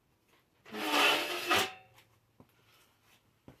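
A wooden board scraping against the wooden jaws of a workbench for about a second as it is pulled free, followed by a couple of light knocks.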